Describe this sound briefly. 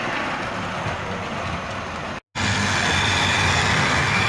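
A 00 gauge model train, a tank locomotive hauling coaches, running along the track with a steady whir and rumble from its electric motor and wheels on the rails.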